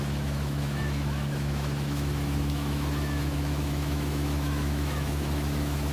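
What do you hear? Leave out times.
Outboard motor of a coaching launch running steadily at a constant speed, with water rushing along the hull.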